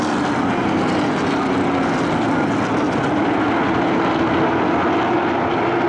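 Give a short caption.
A field of race pickup trucks running at speed around the track: a loud, steady drone of many engines together, its pitch sinking and rising a little as the pack goes around.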